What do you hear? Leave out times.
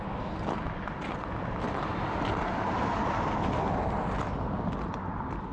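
A road vehicle passes.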